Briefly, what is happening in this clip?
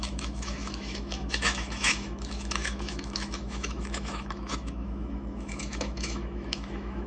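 Close-miked ASMR sounds of handling and eating Valentine's sweets: scattered crackles, taps and crunches.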